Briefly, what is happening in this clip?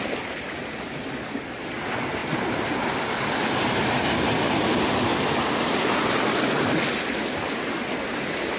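Small sea waves breaking and washing over a rocky shoreline.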